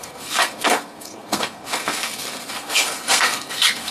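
Plastic packing wrap rustling and crinkling in irregular bursts as a bottle is unwrapped by hand.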